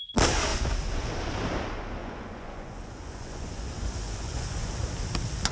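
An explosive demolition charge detonates about half a second in: a sudden loud blast followed by a long roll of noise that eases off over a couple of seconds. Near the end the noise builds again with sharp ticks as thrown dirt and stones start coming down.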